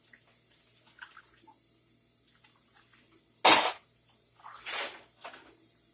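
Dishes being handled in a kitchen sink with water: three short clattering splashes, the loudest about three and a half seconds in and two softer ones a second or two later.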